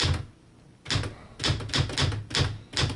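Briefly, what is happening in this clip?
Keys of a freshly serviced late-1960s Smith Corona Standard manual typewriter being typed.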